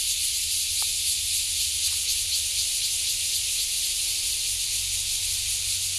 瑞豐村, Luye Township - Cicadas sound
In the woods, Cicadas sound, Traffic Sound
Taitung County, Taiwan, 7 September, ~10:00